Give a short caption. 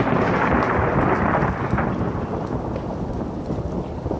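A thunderclap.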